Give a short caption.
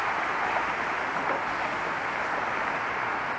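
Steady traffic noise from cars driving on a roadway, an even hiss with no single vehicle standing out.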